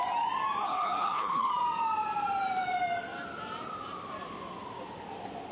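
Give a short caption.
Emergency-vehicle sirens of FDNY ambulances pulling away, several slow wails rising and falling over one another.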